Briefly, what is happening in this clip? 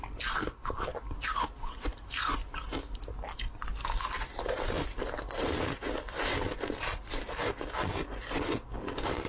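Biting and chewing a coloured, moulded ice block close to a clip-on microphone: a dense, continuous run of crisp crunches and crackles as the ice breaks between the teeth.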